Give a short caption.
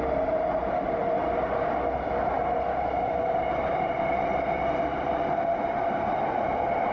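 Wagonmash series 81 metro train accelerating.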